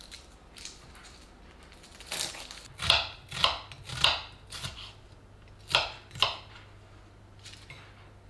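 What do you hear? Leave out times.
Kitchen knife chopping shallots on a wooden cutting board.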